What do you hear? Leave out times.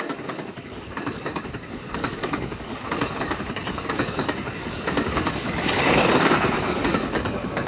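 Horn on the leading NJ Transit Multilevel cab car sounding four blasts, the grade-crossing signal, the last one dropping in pitch as the train reaches the crossing.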